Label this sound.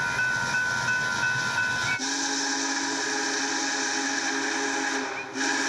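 steam whistle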